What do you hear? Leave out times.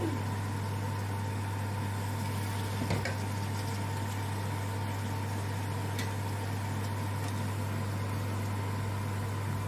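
Chicken curry simmering in a frying pan: a faint sizzle with a few short clicks and pops, under a steady low hum that is the loudest sound throughout.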